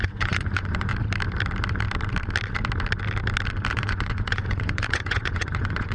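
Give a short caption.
Mountain bike riding over rough grassy ground, heard from a camera mounted on the bike: constant rattling and knocking as the bike and its cables jolt over bumps, over a steady rumble of tyres and wind on the microphone.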